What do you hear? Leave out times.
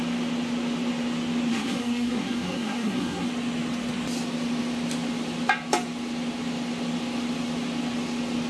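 Steady electric motor hum of a running shop machine, such as a fan, with a strong low tone throughout.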